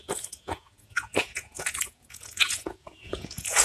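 Close-miked eating with the hand: crunchy chewing and biting as a series of short sharp clicks and crackles, with a louder, longer stretch near the end.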